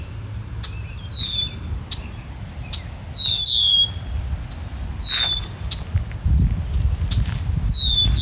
Soundscapes > Nature
birds and wind at lake erie shore, ohio, field recording
A brief recording of birds, wind, and lakeshore lappings on Lake Erie, at a muddy little access point near the Ohio/Michigan border, United States. Recorded with an iPhone on June 14, 2022.